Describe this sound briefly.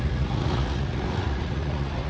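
Motor scooter engines and street traffic running steadily, with a low rumble throughout.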